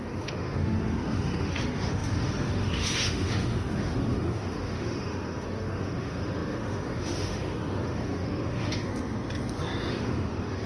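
Steady low rumble throughout, with a few light metallic clicks as a wrench is fitted on a brake caliper's bleeder screw.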